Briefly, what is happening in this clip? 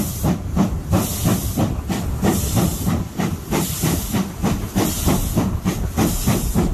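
Steam locomotive SJ B 1323 pulling its train away from a station stop.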